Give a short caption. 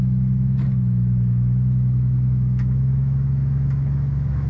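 Jeep engine running at low revs as it crawls over rock.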